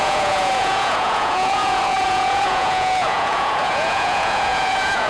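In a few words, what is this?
cheering crowd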